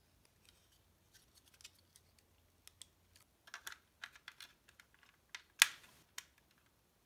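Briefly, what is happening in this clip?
Hard plastic model kit parts clicking and tapping as they are handled and pressed together. Scattered sharp clicks.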